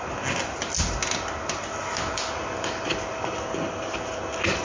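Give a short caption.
Packing foam, plastic sheeting and tape being handled and pulled off a large printer: scattered taps, clicks and crinkling rustles.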